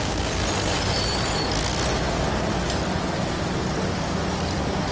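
Several vintage Farmall tractors' engines running steadily at low speed as the tractors back up together, a continuous low rumble.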